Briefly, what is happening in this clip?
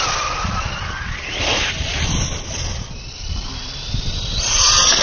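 Remote-control Vaterra Halix monster truck driving on a wet street and through puddles: the motor whine rises and falls with the throttle under a hiss of tyres and water spray. The sound swells loud several times as the truck passes.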